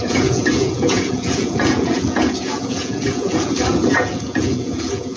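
Green chillies coated in gram flour and spices sizzling in oil in a black kadhai as they are stirred, with a spatula scraping and knocking against the pan several times.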